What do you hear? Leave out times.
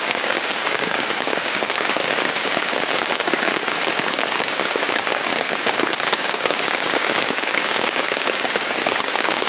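Steady rain pattering on a tent, with many sharp individual drop hits.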